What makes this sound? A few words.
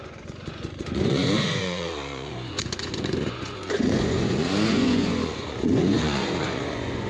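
dirt bike engine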